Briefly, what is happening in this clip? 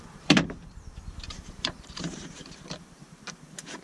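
Plastic interior trim panels of a 2002 Subaru Outback being pulled loose by hand: irregular sharp clicks and snaps as the push-pin clips pop free, with rubbing and creaking of the plastic in between.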